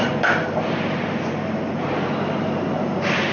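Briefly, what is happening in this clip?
A metal spoon scraping scrambled eggs out of a frying pan.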